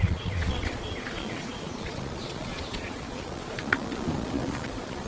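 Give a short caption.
A songbird singing.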